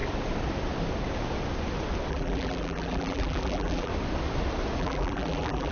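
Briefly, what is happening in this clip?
Steady, even rush of running water from a small waterfall and stream, mixed with falling rain.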